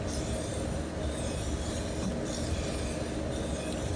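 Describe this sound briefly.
ESEE 3MIL knife blade drawn across a wet Suehiro Debado whetstone while being polished.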